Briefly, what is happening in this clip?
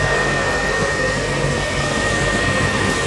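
Electric inflation blower running steadily, keeping an inflatable model filled with air: a constant rush of air with a thin, steady high whine and a low hum underneath.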